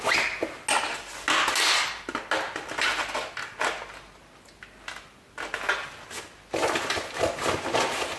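Airsoft AK being reloaded from a Smersh chest rig: rustling of the vest pouches, then sharp clicks and knocks of the magazines being pulled out and handled, the loudest about one and a half seconds in. After a quieter spell in the middle come more clicks and rustling.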